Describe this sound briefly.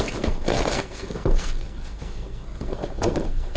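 A sealed box of trading cards being torn open and its wrapping crinkled, in two bouts of short crackles with a single light knock between them.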